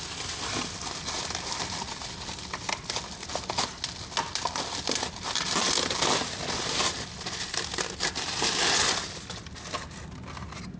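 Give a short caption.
Bubble wrap crinkling and rustling as a bubble-wrap bag is handled and pulled open, with irregular sharp crackles.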